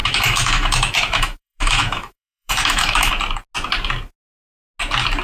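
Typing on a computer keyboard: quick runs of keystrokes in five spurts, with short pauses between them.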